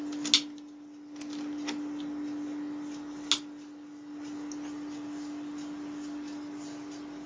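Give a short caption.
Rocker switch on a mains extension board clicked to power up a CRT TV.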